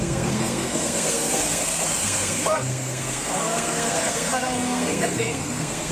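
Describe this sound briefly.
A motor vehicle engine running steadily, with men's talk over it.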